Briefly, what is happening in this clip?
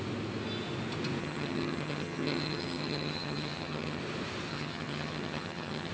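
Steady street traffic noise.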